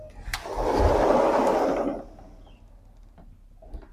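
Sliding glass patio door slid shut along its track: a click, then about a second and a half of rolling rumble, and a light knock near the end.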